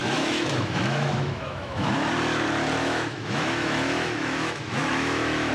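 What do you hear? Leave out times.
Rock bouncer buggy's engine revving hard over and over as it claws up a steep dirt hill, its pitch swinging up and down with the throttle.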